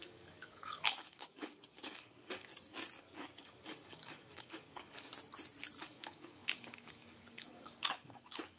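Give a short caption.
Crunching and chewing of ridged Lay's potato chips: crisp bites and chews repeat throughout.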